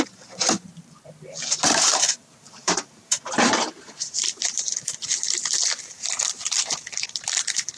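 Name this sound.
card pack wrapper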